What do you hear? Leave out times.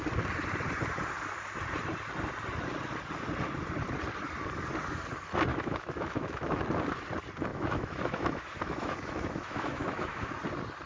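Wind buffeting the phone's microphone over the steady noise of city street traffic.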